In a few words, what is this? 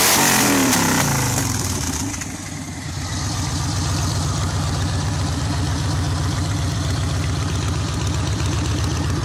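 motorcycle engine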